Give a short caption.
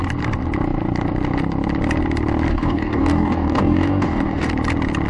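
Dirt bike engine running and revving under the rider on a rough trail, with steady rattling and knocking from the bumps, picked up close by the onboard camera.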